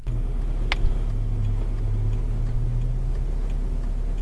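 Car cabin sound from a dashcam recording: a steady low engine hum with faint, fairly regular ticks and one sharper click about half a second in.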